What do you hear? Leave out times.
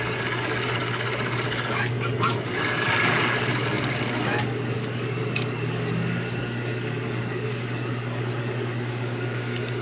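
Industrial overlock sewing machine running: a steady low motor hum under repeated bursts of fast stitching as fabric is fed through.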